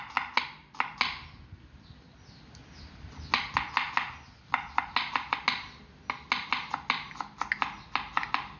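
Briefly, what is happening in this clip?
Kitchen knife mincing garlic on a wooden cutting board.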